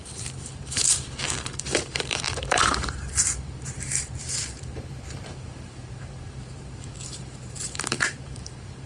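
Crinkling, tearing rustles and sharp clicks of small slime toppings and their packets being handled and dropped into a glass bowl of slime. A cluster of sounds in the first half, the loudest about two and a half seconds in, and one more sharp crackle near the end.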